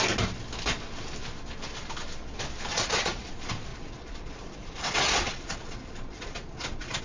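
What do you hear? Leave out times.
Clear plastic wrap being pulled and bunched up, rustling and crinkling in irregular short bursts, about eight of them.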